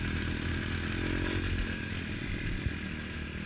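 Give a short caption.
Pit bike engine running under way, heard close up from the bike's handlebars.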